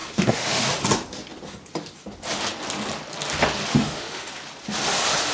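Plastic wrapping crinkling and rustling around a heavy portable power station as it is lifted out of its cardboard box, with a few knocks of the unit and cardboard.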